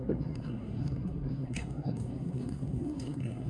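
A person drinking from a plastic bottle: swallowing and small mouth and bottle clicks, the sharpest about half a second and one and a half seconds in, over a steady low hum.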